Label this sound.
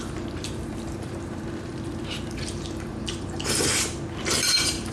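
chopsticks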